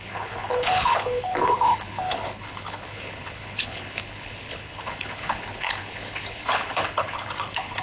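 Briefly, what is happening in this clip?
Meat sizzling on a tabletop barbecue grill pan, with frequent sharp clinks and taps of chopsticks and spoons against the pan, bowls and glasses.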